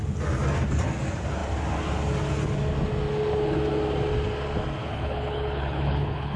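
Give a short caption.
Kubota skid steer loader's diesel engine running under load as it pushes snow along pavement with its bucket, driving away and growing a little fainter.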